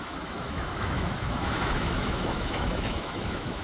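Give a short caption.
Sea surf breaking and washing over the granite rocks of a seawall, with wind buffeting the microphone in a low rumble.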